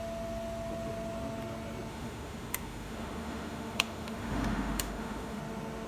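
Three sharp clicks about a second apart, with a short rustle of handling just before the last, as small parts are handled and fitted on an alternator's freewheel pulley. A steady hum of several tones runs underneath.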